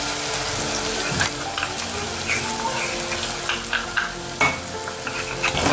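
Onion-tomato masala sizzling in hot oil in a pressure cooker as a wet ginger-garlic-coconut-coriander paste is added and stirred in with a spatula. A few sharp utensil knocks on the pot stand out over the steady sizzle.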